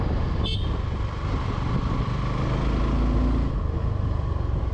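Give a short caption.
Suzuki motorcycle engine running under way on a climbing road, its pitch and level shifting with the throttle, with wind rushing on the microphone.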